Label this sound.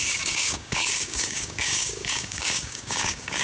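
grooming glove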